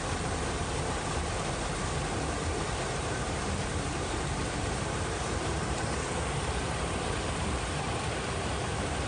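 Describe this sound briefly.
Small forest creek cascade, water rushing over rocks in a steady, unbroken rush.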